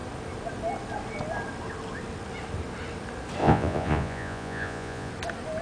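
Several birds chirping and calling with short, scattered notes, over a faint steady hum. A brief rustling and knocking burst about halfway through is the loudest sound.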